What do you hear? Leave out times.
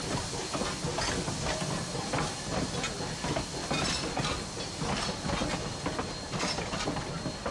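Passenger coaches rolling past, their wheels clicking unevenly over the rail joints.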